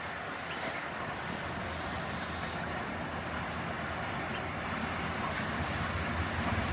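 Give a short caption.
Pakistan Railways AGE-30 diesel-electric locomotive approaching at speed with its passenger train.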